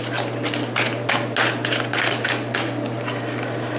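A deck of tarot cards being shuffled in the hands: a run of quick, irregular card clicks that stops about three seconds in.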